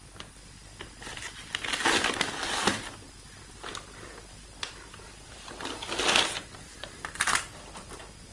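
A sack of dry block-laying adhesive powder rustling and crinkling while powder is scooped out with a small trowel and tipped into a metal scale bowl, with small scrapes and taps. There are two longer bursts of rustling and a short one near the end.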